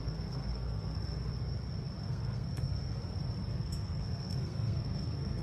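Steady high-pitched insect trill, cricket-like, running without a break over low steady background noise, with a few faint ticks.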